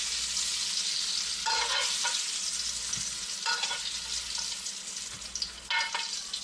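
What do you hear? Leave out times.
Breaded chain pickerel pieces sizzling in a frying pan, with metal tongs clinking against the pan about a dozen times as pieces are turned and lifted out.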